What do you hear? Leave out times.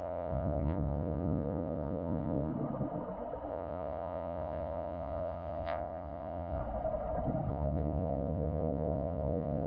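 Underwater recording in a swimming pool.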